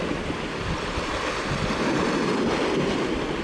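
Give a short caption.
Sea waves washing against shoreline rocks, with wind buffeting the microphone.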